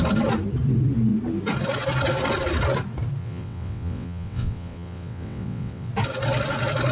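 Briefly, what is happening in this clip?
Juki industrial lockstitch sewing machine stitching a curved seam in five short runs, stopping between them while the fabric is turned.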